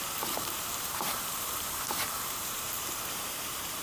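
Potatoes frying in hot olive oil, a faint steady sizzle, with a few light taps of a knife cutting carrot on a plastic cutting board.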